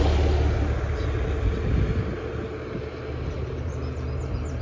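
Road traffic: a vehicle passing close by, its hiss loudest right at the start and fading over the next couple of seconds, over a steady low rumble.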